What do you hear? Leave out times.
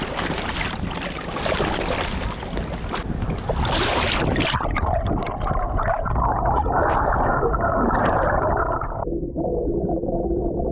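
Water sloshing and splashing against an inflatable kayak as it is paddled.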